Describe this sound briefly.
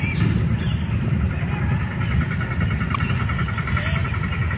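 Outdoor ambience: a steady low rumble under continuous fine, rapid high-pitched chirping.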